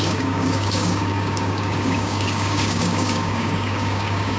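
Red lentil fritters (dal bora) deep-frying in a pan of hot oil: a steady sizzle with faint scattered crackles, over a steady low hum.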